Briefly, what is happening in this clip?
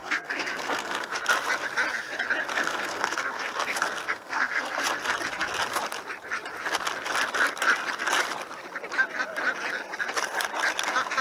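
A flock of ducks quacking, many calls overlapping in a steady chatter, as the birds crowd in to be fed.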